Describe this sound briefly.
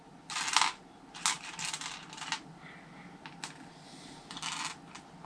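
Small plastic Lego pieces clicking and clattering as they are picked up, sorted and set down by hand on paper over a table, in sparse irregular ticks with a few brief rustles.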